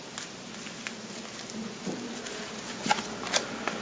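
Oracle cards being handled and laid down on a table: a few faint, scattered taps and slides of card stock, a little more frequent near the end.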